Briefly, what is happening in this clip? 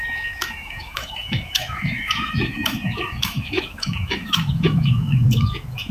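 Close-up chewing of a soft steamed bun and fried onions.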